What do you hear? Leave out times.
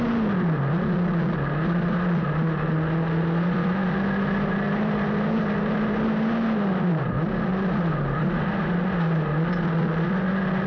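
Onboard sound of a Speedstr dirt-track race car's engine at racing speed.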